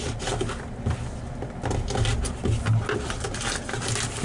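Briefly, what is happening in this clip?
Cardboard trading-card hobby box being handled and opened by hand: scattered knocks, taps and scrapes of card stock on the table.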